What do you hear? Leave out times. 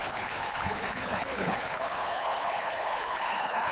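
Concert audience applauding: steady, loud clapping throughout, with cheers and shouted voices over it.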